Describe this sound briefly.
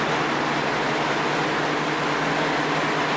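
Diesel engine of a stationary JR Kyushu KiHa 140 railcar idling steadily, heard close beside the car body.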